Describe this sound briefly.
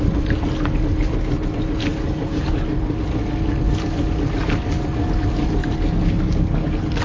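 Small outrigger fishing boat's engine running steadily at low revs, with wind and water noise and occasional light clicks or knocks.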